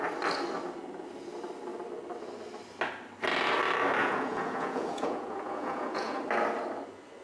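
Small tippe tops spinning on a wooden tabletop with a rattling scrape. A little under three and a half seconds in, a second top is twirled onto the table with a sudden loud clatter, and its rattle fades over the next few seconds. The sound dies down near the end.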